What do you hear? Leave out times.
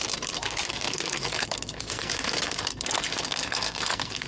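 Foil-lined paper corn dog sleeve crinkling and crackling as it is handled and torn open by hand, in long stretches of dense rustling over a faint steady low hum.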